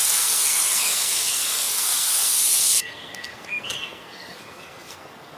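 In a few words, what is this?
hiss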